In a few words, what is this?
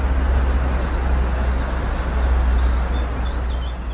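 boat engine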